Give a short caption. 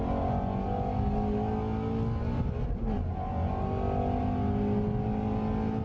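Ford Mustang Shelby GT350R's 5.2-litre flat-plane-crank V8 and exhaust under hard acceleration, heard from inside the cabin. The engine note climbs in pitch and drops back at each upshift several times.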